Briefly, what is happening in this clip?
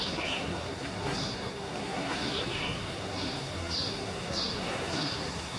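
A small bird calling over and over.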